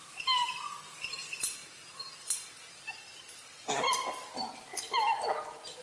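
Rabbit squeaks: short, high-pitched cries, sparse and faint at first, then a louder run of squeaks with falling pitch from about four seconds in.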